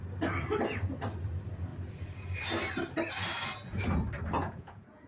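Passenger train's wheels squealing on the rails: a steady high whine over rumbling and clattering. The squeal is loudest about halfway through with a grinding hiss, and the rumble dies down near the end.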